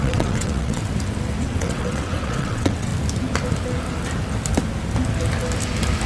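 Fire burning inside a steel fire barrel: a few sharp, scattered crackles and pops over a faint low rumble.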